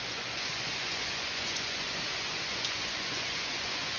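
Heavy rain falling steadily on trees and foliage, an even hiss, with one sharper drop tap about three seconds in.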